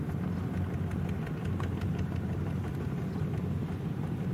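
Small diesel engines of mini tractors running steadily as they haul loaded rice trailers along a dirt track.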